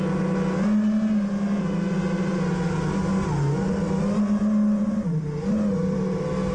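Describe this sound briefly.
Five-inch FPV racing quadcopter's brushless motors and three-blade props whining steadily, the pitch dipping and rising in small glides as the throttle changes.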